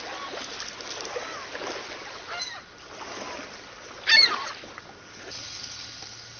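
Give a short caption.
Gulls calling overhead in a few short, squawking calls.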